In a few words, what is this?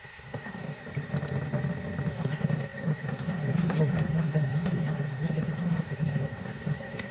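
faucet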